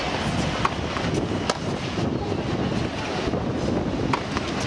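Wind buffeting the microphone in a steady low rumble, with a few sharp pops of a tennis ball being struck and bouncing on a hard court, spaced irregularly.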